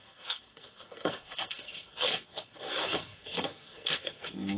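Cardboard shipping box being opened by hand: scrapes and rubbing of cardboard flaps, broken by sharp cracks, two of them louder than the rest. Near the end a short hummed voice sound begins.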